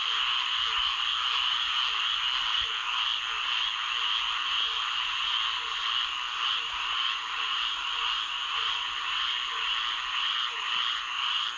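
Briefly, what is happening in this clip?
Florida swamp frog chorus: a dense, steady trilling chorus.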